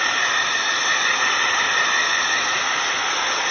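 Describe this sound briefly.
Handheld hair dryer running steadily, a strong high hiss of rushing air.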